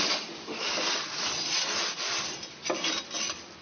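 Scraping of metal on a hard surface, in uneven strokes, loudest at the start and again about a second in: a pizza peel sliding under the finished pizza on the wood-fired oven floor to lift it out.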